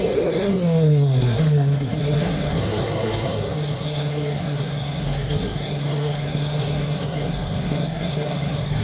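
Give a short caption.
Lamborghini Aventador's 6.5-litre V12 starting with a rev flare that falls back to a steady idle.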